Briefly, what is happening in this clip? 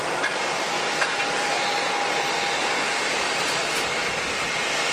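Jet airliner engines running, a steady rushing noise with a faint whine held through it.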